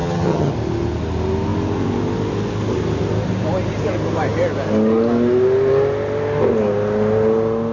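BMW M4's twin-turbo straight-six accelerating away, its pitch rising with an upshift about six and a half seconds in, then fading as the car drives off.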